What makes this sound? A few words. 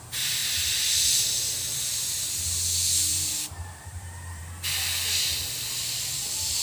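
airbrush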